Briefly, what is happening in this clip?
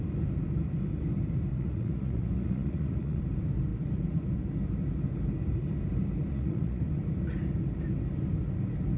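Steady low drone inside the cabin of a Boeing 747-400 in flight: the four engines and the airflow past the fuselage, unchanging throughout.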